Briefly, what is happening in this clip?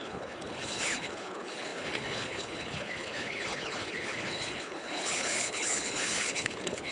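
Spinning reel's drag ratcheting in bursts as a hooked steelhead takes line during the fight.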